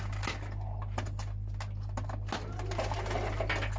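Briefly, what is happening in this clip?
Irregular clicks, taps and rattles of hands working the plastic casing, wires and circuit board of an opened CD cassette player, with a steady low hum underneath.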